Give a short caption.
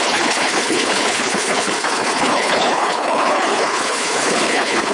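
Freight train cars rolling past close by at speed: a loud, steady rush of steel wheels on rail, with clacks as the wheels cross the rail joints.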